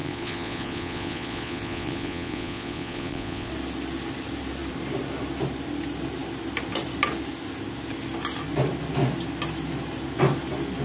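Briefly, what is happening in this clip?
Palm-fruit batter fritters deep-frying in hot oil in an iron kadhai, a steady sizzle, with a few sharp clinks of a metal wire skimmer against the pan.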